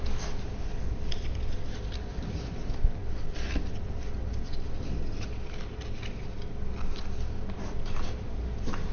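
Soft, scattered ticks and rustles of playing cards being handled and set down to build a house of cards, over a steady low room hum.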